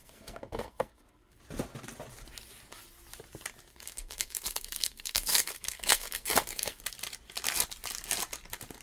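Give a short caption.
Trading-card pack wrappers being torn open and crinkled by hand.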